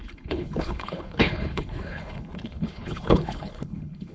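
Gear handling on a plastic fishing kayak: a few sharp knocks and rubs against the hull, the loudest about a second and a half and just over three seconds in, over a steady low rumble.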